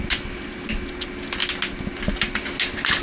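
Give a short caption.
Irregular clicks, taps and knocks of plastic laptop parts being handled, as a laptop's LCD screen panel and its frame are lifted and moved over the open case.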